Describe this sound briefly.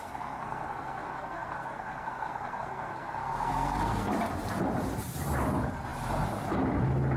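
Dump truck's diesel engine running while its raised bed tips a load of dirt out of the tailgate.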